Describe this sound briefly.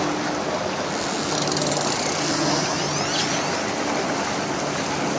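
Large motor yacht manoeuvring off a quay, its propellers churning the water: a steady wash of turbulent water with a low, even engine hum under it.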